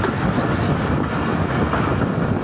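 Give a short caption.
Passenger train coaches rolling along the track, loud wheel and rail noise heard from the coach's open side.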